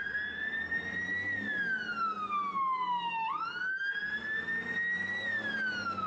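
Fire engine siren wailing: a slow tone that climbs, then sinks over about two seconds, snaps back up about halfway through and sinks again, over the low running of the truck's engine.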